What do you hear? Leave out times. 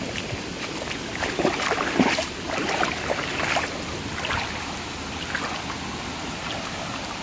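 A Jackapoo puppy splashing as it wades through shallow stream water.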